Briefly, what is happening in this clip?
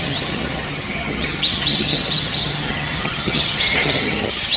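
Wild songbirds chirping and singing, many short high calls scattered throughout, over a steady outdoor background hiss.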